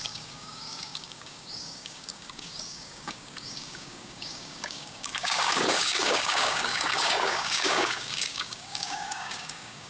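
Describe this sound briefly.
A monkey splashing and sloshing in a shallow muddy puddle while it forages with its hands and face in the water. The sound comes in three bouts.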